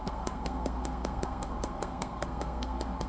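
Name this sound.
keyboard switch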